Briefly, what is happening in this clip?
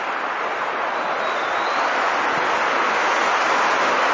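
Insects trilling steadily and high-pitched, over wind rushing through the trees that slowly grows louder.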